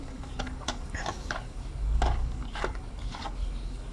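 Handling noises from a small air compressor's rubber hose and valve connector: a handful of light clicks and taps as it is fitted toward a bicycle tyre valve. The compressor itself is not running.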